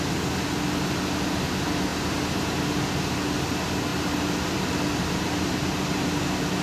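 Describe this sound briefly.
Steady machinery hum with a few low, constant tones over an even rumble, unchanging throughout.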